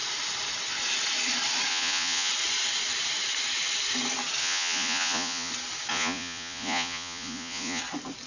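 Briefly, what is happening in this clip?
Raw green banana cubes and masala sizzling in hot oil in a wok while being stirred with a metal spatula.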